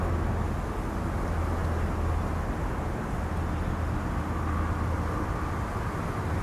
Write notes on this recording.
Fighter flight traveling through, The distant sound of traffic, Zoom H6 M/S